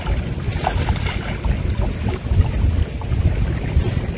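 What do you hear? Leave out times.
Wind buffeting the microphone in a steady, gusting low rumble, with a few faint ticks.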